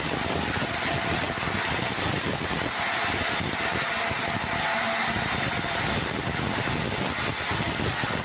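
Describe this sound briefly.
A band sawmill running and cutting a red meranti log.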